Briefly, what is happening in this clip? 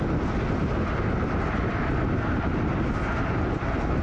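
Steady road and tyre noise of a car cruising at freeway speed, with a faint steady whine above it.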